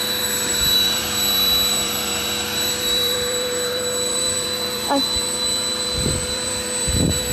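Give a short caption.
Electric air pump switching on and spinning up to a steady whine, inflating a large inflatable camel pool float.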